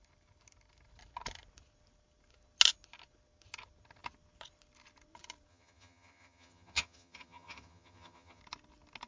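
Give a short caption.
Three-jaw lathe chuck being worked by hand onto the spindle of a PROXXON PD 250/E micro lathe, a tight fit: scattered light clicks and knocks of metal on metal.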